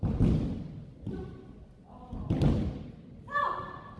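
Heavy thuds of bodies and feet hitting tatami mats during aikido throws and falls, two main impacts about a second and a half apart. A short shout comes near the end.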